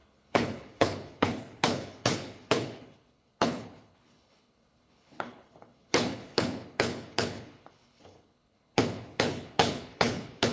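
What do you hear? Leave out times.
Mallet striking a wooden block to knock the glued joints of a shaker door frame together.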